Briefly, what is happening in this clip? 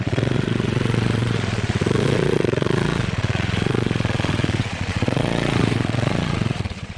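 Enduro dirt bike engines revving up and down as the bikes push through deep mud, the engine note rising and falling with the throttle.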